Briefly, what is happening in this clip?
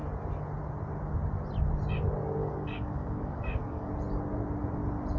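White-breasted nuthatch calling.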